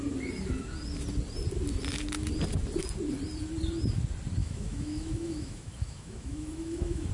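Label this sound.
pigeon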